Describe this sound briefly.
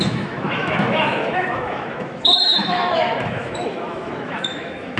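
Basketball game sounds in a gym: the ball bouncing on the hardwood court, short sneaker squeaks and the voices of players and spectators echoing in the hall.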